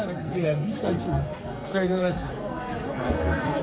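Several people talking at once in a busy restaurant dining room: overlapping conversation with no one voice clearly in front.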